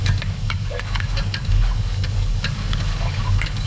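Wooden chopsticks stirring raw chicken gizzards in a stainless steel bowl, knocking against the metal in irregular sharp clicks, several a second, over a steady low hum.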